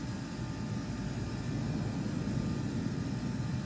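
Low, steady rumble of distant jet aircraft, swelling slightly toward the middle.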